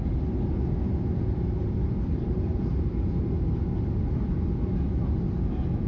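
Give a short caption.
Cabin noise of a Boeing 767 taxiing: a steady low rumble from the jet engines at taxi power and the rolling undercarriage, with a steady hum running through it.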